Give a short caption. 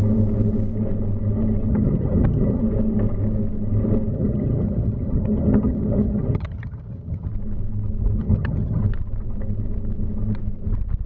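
Steady rumble from a camera mounted on a moving bicycle: tyre and road noise from the ride.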